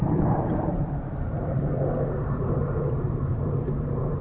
Beersel, Belgique - Barges
Three barges passing by on the Brussels to Charleroi canal.
Beersel, Belgium, 13 August 2016